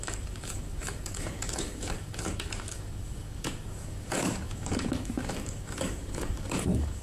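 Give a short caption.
Irregular light clicks and ticks of a Phillips screwdriver turning and loosening the bottom-cover screws of a Dell Latitude 7290 laptop.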